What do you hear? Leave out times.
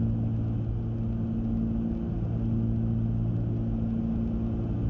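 Cabin drone of a Cessna 310Q's twin Continental six-cylinder engines and propellers in flight on approach, steady with a slow regular throb.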